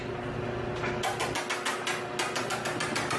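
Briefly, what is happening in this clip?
French bulldog puppies' claws clicking and tapping on a hard tile floor as two puppies scuffle and play-fight.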